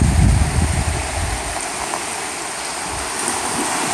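Wind buffeting the microphone for the first second and a half, then the steady hiss of small waves breaking on a sandy shore.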